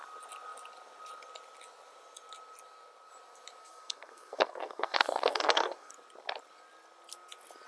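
Cloth rustling close to the microphone for about a second and a half, about four and a half seconds in, followed by a few light clicks. A faint steady high whine runs underneath.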